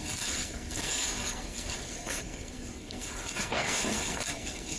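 A long-handled garden tool raking and dragging through a heap of shredded-leaf compost as it is turned: a rustling scrape with each stroke, about one a second, the strongest a sudden hit about three and a half seconds in.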